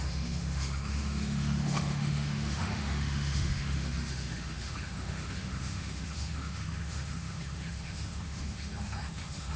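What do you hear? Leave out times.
Shallow water trickling and lapping in a crowded frog pen, with scattered small splashes as the frogs move about, over a steady low rumble.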